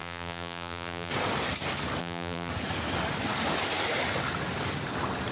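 Small waves washing onto a sandy shore, with wind noise on the microphone; the wash swells briefly about three and a half seconds in, and there is one short click about one and a half seconds in.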